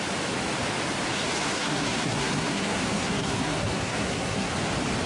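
Ocean surf breaking and washing in, a steady rushing hiss.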